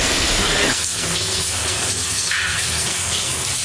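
Water pouring and splashing as a steady rush. A waterfall for about the first second, then a shower running in a small tiled cubicle, a little quieter.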